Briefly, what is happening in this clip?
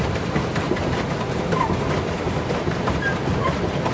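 Pedal-powered swan boat underway, its paddle wheel churning the water with a steady rumbling wash.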